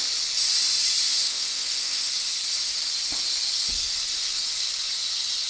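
Steady, faint high hiss with a couple of faint knocks midway.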